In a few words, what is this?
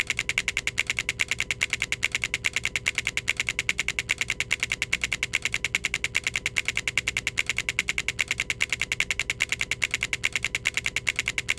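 LEGO bricks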